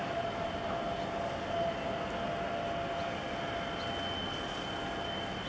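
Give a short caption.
Steady drone of a large container ship's machinery as it passes, with a held whine under a wash of noise.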